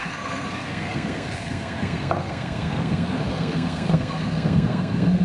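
Gresley A4 three-cylinder Pacific steam locomotive 60009 'Union of South Africa' moving slowly past at close range: a steady hiss of escaping steam, with a couple of sharp clanks from the wheels and motion. A low rumble builds from about two and a half seconds in as the tender rolls by.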